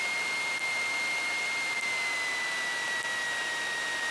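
A steady high electrical whine that drops slightly in pitch about two seconds in, with faint ticks about every 1.2 seconds and little engine rumble. This is the kind of noise a Cessna 152's alternator and flashing beacon put into the cockpit intercom audio while the engine idles during taxi.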